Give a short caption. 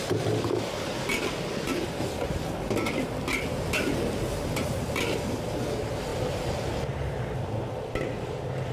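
Stir-frying in a wok: a metal spatula repeatedly scraping and clanking against the pan while food sizzles in hot oil.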